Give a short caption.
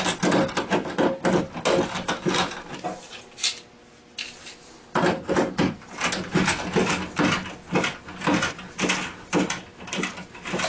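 Irregular clicks, taps and knocks of a tool and hands working on a well pump's sheet-metal control box.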